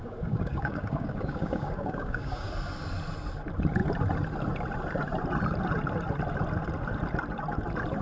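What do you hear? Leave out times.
Scuba regulator breathing heard underwater.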